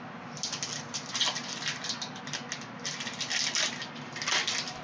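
Foil trading-card pack wrapper crinkling as it is torn open and handled: a quick, irregular run of sharp crackles starting about half a second in, loudest near the end.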